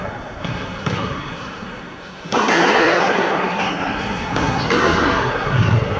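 Squash being played: sharp knocks of the ball against racquets and the court walls, echoing in the court, with play picking up about two seconds in. Two short squeaks of shoes on the wooden floor follow.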